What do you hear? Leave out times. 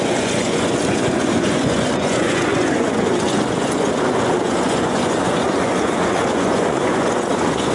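Steady drone of a propeller aircraft's engine, running without a break.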